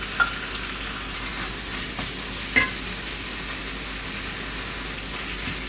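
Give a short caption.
Squid stir-frying in a hot frying pan, a steady sizzle stirred with a wooden spoon.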